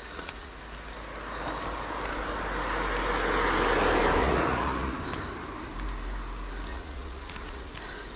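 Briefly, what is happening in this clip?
A car passing close by on the road.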